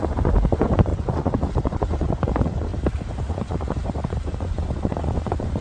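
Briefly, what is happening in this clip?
Wind buffeting the microphone: a steady low rumble with frequent crackles throughout.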